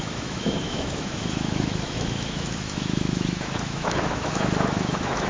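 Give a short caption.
Rain and thunder of a storm.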